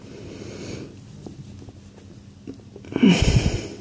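A person breathing: a soft breath out in the first second, then a louder short sigh-like breath with a slight falling voice about three seconds in.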